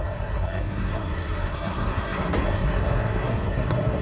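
Steady low rumble of an idling semi-truck engine inside the cab, with a single sharp click about two and a half seconds in.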